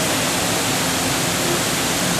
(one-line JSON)
{"title": "Cl. Barranquilla #53 - 108, Medellín, Aranjuez, Medellín, Antioquia, Colombia - Fuente UdeA", "date": "2022-09-02 13:48:00", "latitude": "6.27", "longitude": "-75.57", "altitude": "1464", "timezone": "America/Bogota"}